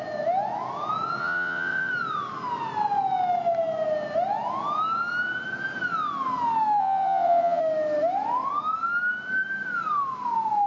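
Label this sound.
siren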